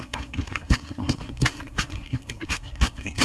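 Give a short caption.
Close-miked wet chewing of braised kimchi, pork belly and rice: dense sticky, squishy mouth clicks with occasional crunches.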